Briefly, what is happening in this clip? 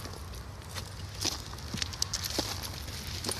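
Footsteps and handling noises on dry, gravelly ground: scattered crunches and clicks, a few louder ones, over a steady low rumble.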